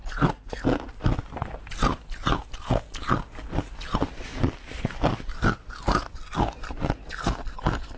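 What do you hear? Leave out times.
Close-miked crunching and chewing of hard ice cubes: a dense, irregular run of sharp cracks and crunches.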